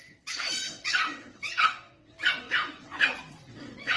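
Dog barking in short, high-pitched yaps, about seven in a row with short gaps between them.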